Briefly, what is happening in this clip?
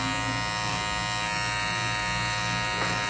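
Cordless electric hair clippers buzzing steadily while trimming the hair at the nape and neckline, with a few sharp clicks.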